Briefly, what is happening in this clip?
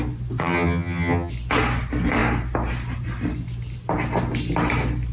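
Pencil scratching on paper in quick, irregular drawing strokes, faint. The strokes come in short bursts as small hearts are drawn rapidly, many over ones already drawn.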